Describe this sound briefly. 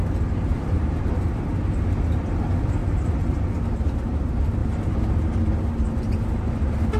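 Hino AK8 bus's engine and road noise, a steady low drone inside the moving bus. Horn honks cut in over it.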